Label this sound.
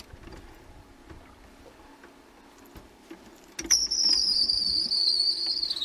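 wind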